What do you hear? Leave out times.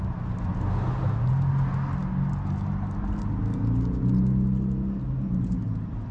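City street traffic: a vehicle passes.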